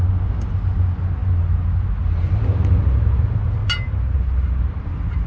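A low steady rumble, with a few light clicks and one ringing metallic clink about two-thirds of the way through, as metal parts are handled.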